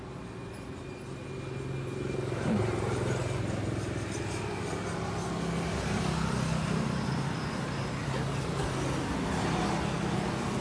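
A motor vehicle's engine running nearby with a steady low hum that swells over several seconds and then eases off, with one sharp knock about two and a half seconds in.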